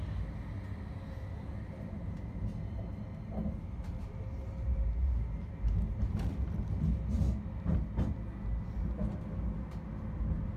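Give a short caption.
Inside a West Midlands Metro CAF Urbos 3 tram in motion: a steady low rumble from the wheels and running gear on the rails, with a faint steady whine and scattered light clicks.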